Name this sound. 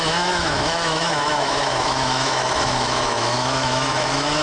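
kart engine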